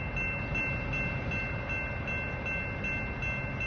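Railroad crossing signal bell ringing steadily, a little under three strikes a second. The signal is stuck on because a crossing gate has been broken.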